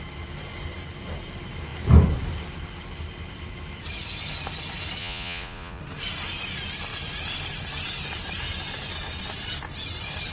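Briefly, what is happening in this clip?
Lego Technic 42030 Volvo L350F wheel loader's electric motors and plastic gears whirring as it drives through snow, starting and stopping several times.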